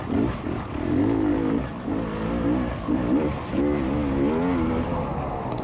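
Off-road dirt bike engine revving up and dropping back over and over as the throttle is worked on and off, with the pitch rising and falling every second or so.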